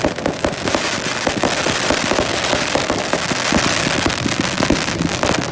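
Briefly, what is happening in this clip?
Fireworks display.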